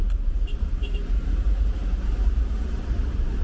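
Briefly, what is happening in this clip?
Isuzu Traviz light truck driving on a wet, partly flooded road, heard from inside the cab: a steady low engine and road rumble with tyre hiss from the wet surface. A few light clicks come through over it.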